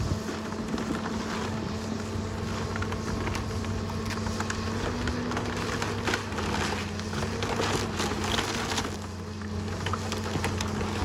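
A John Deere 270C excavator's diesel engine running steadily under load, its pitch shifting slightly as the hydraulics work. Over it, wood cracks and crunches as the grapple tears into the barn's boards and timbers, most around the middle and again near the end.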